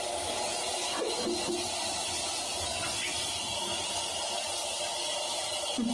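Handheld shower running water over a small dog in a bathtub, a steady hiss of spray. A few short whimpers from the dog come about a second in and again near the end.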